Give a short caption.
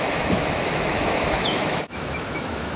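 A river in flood: fast-flowing floodwater giving a steady rush.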